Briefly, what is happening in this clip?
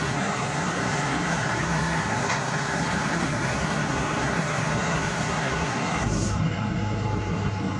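Engine of farm machinery running steadily at a constant speed.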